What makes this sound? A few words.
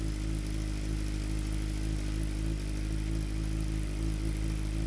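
motorcycle engine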